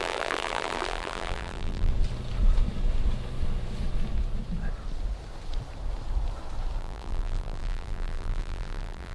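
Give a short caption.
Wind buffeting the microphone in gusts.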